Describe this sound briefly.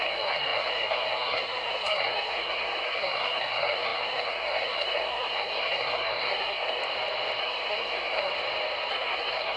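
CRE 8900 CB radio receiver on channel 22 (27.225 MHz) putting out a steady, unbroken static hiss through its speaker. The squelch is open and no voice is coming through.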